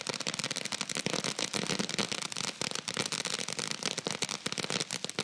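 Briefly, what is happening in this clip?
Black Cat Firecracker Barrage consumer firework going off: a dense, continuous crackle of rapid small pops.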